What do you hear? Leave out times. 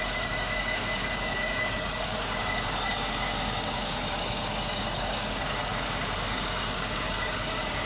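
Mercedes-Benz W221's twin-turbo V6 idling steadily, heard close over the open engine bay, with a thin, steady high whine above the engine note.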